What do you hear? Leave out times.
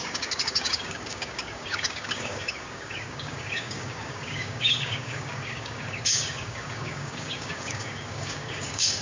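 Caged pet parrots, a cockatiel and a budgerigar, chirping in short scattered calls, with a few louder, sharp chirps standing out.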